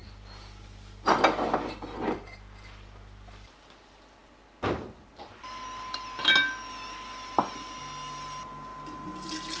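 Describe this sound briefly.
Water pouring into a container.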